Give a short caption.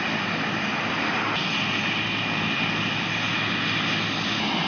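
Medical helicopter running on the ground with its rotors turning.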